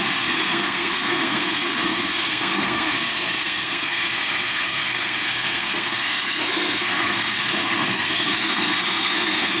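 Dental high-volume suction running with a steady rushing hiss, over the thin whine of an air-driven high-speed dental handpiece cutting a crown prep on a lower molar, its pitch dipping and rising slightly under load.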